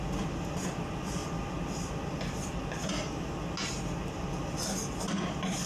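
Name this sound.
spatula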